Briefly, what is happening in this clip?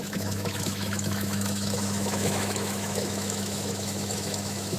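Twin-tub washing machine's wash motor humming as its pulsator churns water in the wash tub.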